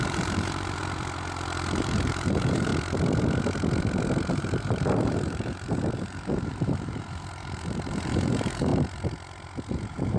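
Massey Ferguson tractor engine running as it pulls a disc harrow through ploughed soil, with uneven buffeting rumbles over it; it grows fainter near the end as the tractor moves away.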